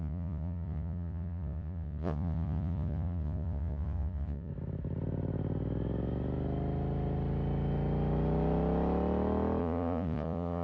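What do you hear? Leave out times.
A 2018 Yamaha MT-07's 689 cc parallel-twin, breathing through an Akrapovic carbon full exhaust with no dB killer, heard from the rider's seat.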